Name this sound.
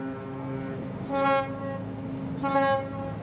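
ship horn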